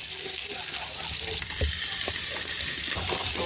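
Whole fish sizzling on a hot barbecue grill plate. The sizzle starts suddenly as the fish goes down and holds steady, with a couple of light knocks about one and a half seconds in.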